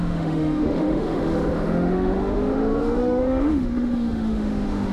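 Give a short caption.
Benelli 600i inline-four motorcycle engine under way, its pitch rising and falling over and over as it is revved and shifted.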